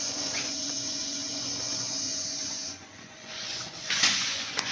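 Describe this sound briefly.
Toy remote-control spray car's small electric motors whirring steadily with a hiss.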